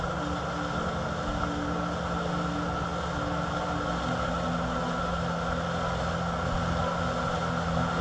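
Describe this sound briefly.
Motorboat engine running at low speed.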